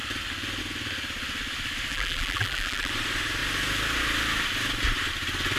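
Honda XL500S single-cylinder four-stroke engine running under way on a rough dirt trail, a steady thumping exhaust note that picks up a little about two seconds in. A couple of dull thumps from the bike hitting bumps at about two and a half and five seconds.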